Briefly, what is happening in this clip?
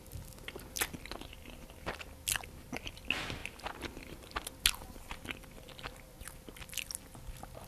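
Close-miked mouth sounds of eating soft, milk-soaked tres leches cake.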